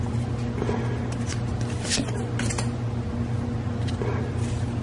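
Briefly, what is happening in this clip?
Pokémon trading cards being flipped through by hand, each card slid off the front of the stack with a short papery flick, a few times.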